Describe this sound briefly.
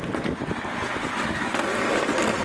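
Skateboard wheels rolling over a concrete sidewalk with a steady rough rumble, clicking sharply again and again as they cross the joints between slabs.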